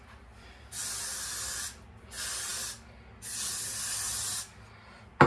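Got2b Glued aerosol hair spray hissing out of the can onto the hair in short bursts: the tail of one burst, then three more of about a second, half a second and a second. A brief vocal sound comes right at the end.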